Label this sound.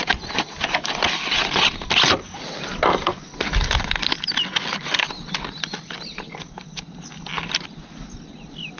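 plastic packaging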